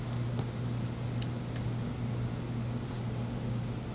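A steady low hum runs underneath a few faint clicks and light handling sounds as a phone is lifted out of its snug cardboard box and picked up in the hand.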